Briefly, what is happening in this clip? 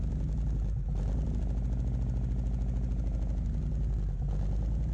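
Harley-Davidson Milwaukee-Eight 114 V-twin idling through a Jackpot 2-into-1 Road and Track exhaust, just started for the first time on a fresh Stage 1 tune. A loud, steady idle whose low note wavers slowly and evenly.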